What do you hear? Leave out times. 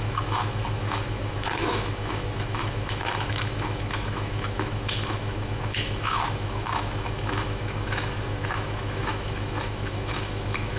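Close-up eating sounds: scattered crunchy bites and chewing of raw cucumber and food eaten by hand.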